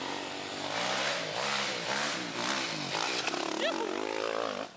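Dirt bike engine revving up and down over and over as it rides along a gravel trail, its pitch rising and falling with the throttle. It drops away briefly near the end and then comes back.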